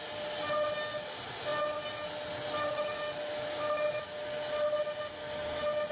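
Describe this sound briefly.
CNC router spindle running with a steady high whine while its bit carves grooves into a wooden panel.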